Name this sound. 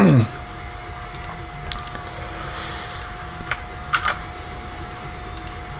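voice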